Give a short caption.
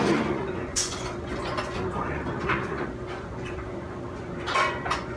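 Kitchen handling sounds: bowls and utensils clinking and clattering on a counter, with cupboard doors knocking, as scattered sharp clacks throughout. A steady low hum runs underneath.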